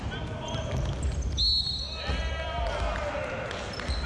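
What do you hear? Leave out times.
Basketball game play on a hardwood court in a large hall: the ball bouncing amid players' shouts and calls, echoing.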